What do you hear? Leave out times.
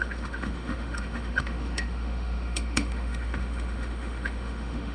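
Metal stir stick clinking and scraping against a glass measuring cup while stirring colorant into hot liquid soft plastic. The clinks are light and irregular, with a few sharper ticks, over a steady low hum.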